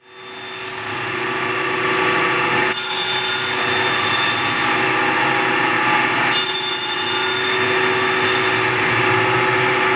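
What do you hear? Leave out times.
Wood lathe spinning a stool-leg blank while a hand-held turning tool cuts into it: a steady scraping hiss over the machine's hum.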